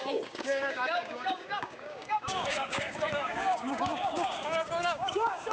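Several voices shouting and calling out over one another during a basketball game, with short knocks of the ball on the court. The sound changes abruptly about two seconds in.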